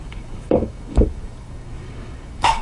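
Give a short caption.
Exhaust valve being hand-lapped into its seat in a BMW 323i cylinder head with lapping compound.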